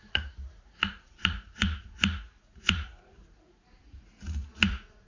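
Kitchen knife chopping on a thick wooden chopping board: about eight sharp knocks at an uneven pace, mostly in a quick run then two more near the end.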